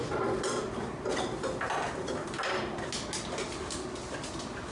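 Small plastic draw balls clattering in a clear bowl as they are handled: a string of sharp clicks, the loudest about two and a half seconds in.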